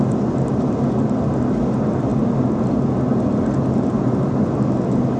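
Steady road and engine noise inside a moving car's cabin, with a low even hum.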